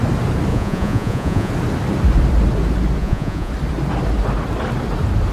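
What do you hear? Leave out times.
Storm wind and heavy rain, with gusts buffeting the microphone in low rumbles that swell and fade several times.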